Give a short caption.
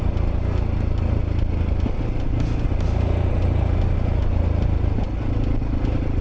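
Mondial RX3i Evo motorcycle's single-cylinder engine running steadily at low road speed on a rough dirt track, with clattering from the bumpy surface.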